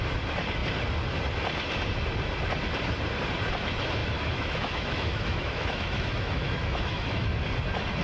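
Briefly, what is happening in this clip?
A train of empty oil tank cars rolling past, a steady rumble with the wheels clicking over the rail joints.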